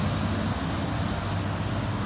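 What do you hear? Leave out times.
Caterpillar 330D L crawler excavator's C9 diesel engine idling steadily.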